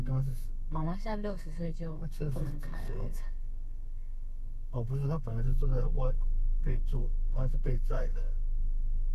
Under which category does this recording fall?
Soundscapes > Urban